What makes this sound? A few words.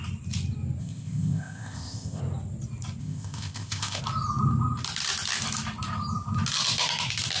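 packing tape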